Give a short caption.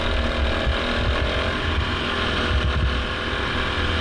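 Racing ride-on lawn mower's engine running steadily under load at speed, heard from on board, with a heavy low rumble underneath.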